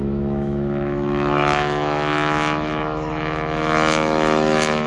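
Stearman biplane's 450 hp nine-cylinder radial engine and propeller droning in aerobatic flight, a steady pitched drone that swells with a harsher propeller rasp twice, about two seconds in and again near the end.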